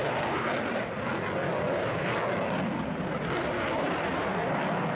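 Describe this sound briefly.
Dassault Rafale fighter jet's twin Snecma M88 turbofan engines, running loud and steady through a display pass.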